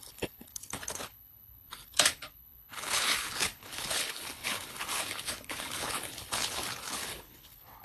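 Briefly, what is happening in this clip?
Food packaging crinkling and tearing in hand as a meal is unwrapped.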